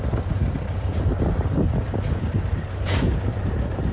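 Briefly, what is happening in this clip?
Gehl CT7-23 telehandler running steadily while it handles a load at the side of a flatbed trailer, with scattered metal knocks and clanks and a couple of short hisses.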